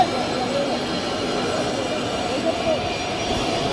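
Ambience of a near-empty open-air cricket stadium: a steady background hum with a few faint, distant calls, and a brief louder sound right at the start.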